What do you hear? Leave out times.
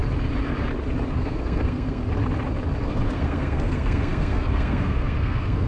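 Steady wind rush and rumble on an action camera's microphone as a mountain bike rides the trail, with tyre noise underneath.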